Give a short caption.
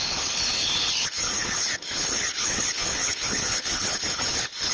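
Angle grinder grinding the steel of a cleaver blade.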